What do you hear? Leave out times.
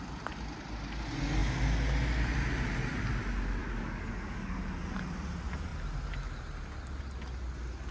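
A car driving past on a street.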